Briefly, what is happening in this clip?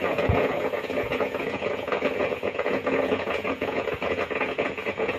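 Popcorn popping in the kettle of a 12-volt popcorn machine: a dense, continuous crackle of kernels bursting over a steady hiss.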